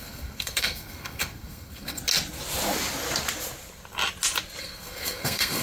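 Irregular light clicks and taps of small bolts and screws being handled against a machine's sheet-metal panel, about half a dozen in all, the sharpest a little over two seconds in.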